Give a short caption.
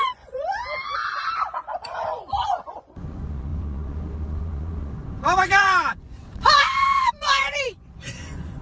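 People laughing and shrieking as a woman is tipped backward off a playground seesaw.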